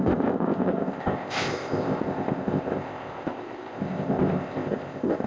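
Wheel loader's turbocharged Zetor diesel engine working hard under load while the bucket is raised and tipped, with scattered clatter and a short hiss about one and a half seconds in.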